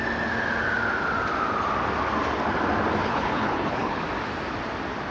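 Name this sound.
fire engine siren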